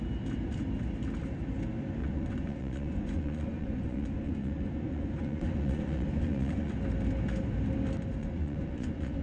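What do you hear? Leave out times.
Steady low rumble of a landed airliner rolling along the runway, heard from inside the cabin: engine and wheel noise.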